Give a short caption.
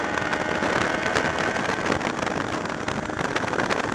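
Honda VFR motorcycle's V4 engine under way.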